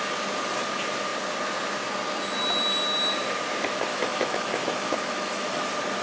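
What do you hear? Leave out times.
Rose-ringed parakeet pecking and nibbling food on a concrete ledge.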